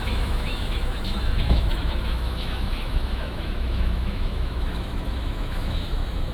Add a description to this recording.
Walking through the different neighborhoods and shops area, Traffic Sound